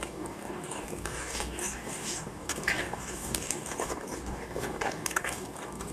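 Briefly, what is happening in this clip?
Close-miked chewing of pan-fried Spam and rice.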